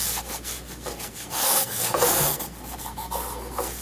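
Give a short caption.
Graphite pencil scratching across drawing paper in several long sweeping strokes, faint, with short pauses between them.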